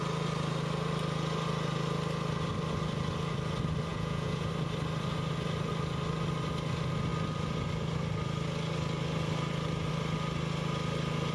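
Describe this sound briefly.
Riding rice transplanter's engine running steadily as it plants seedlings in a flooded paddy.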